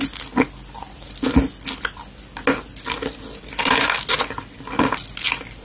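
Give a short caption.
Close-miked chewing and biting of green sweets, including a jelly candy coated in small sugar balls.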